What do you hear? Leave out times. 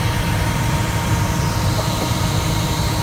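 Floatplane's propeller engine droning steadily, heard from inside the cabin as the plane runs across the water after touchdown, with a deep rumble and a faint steady whine above it.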